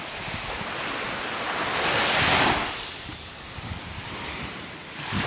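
Small waves washing up on a sandy beach, the rush of the surf swelling to a peak about halfway through and then easing off.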